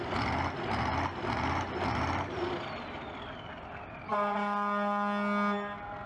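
Caterpillar 3208 V8 diesel engine of a custom trike revving in rhythmic pulses, about two a second, then easing off. About halfway through, a loud horn blast of steady pitch sounds for under two seconds.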